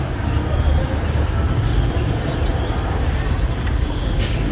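Steady outdoor city ambience: a low, even rumble of distant traffic over the city.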